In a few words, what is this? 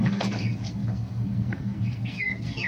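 bird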